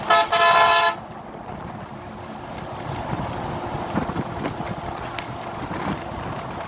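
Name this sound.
car horn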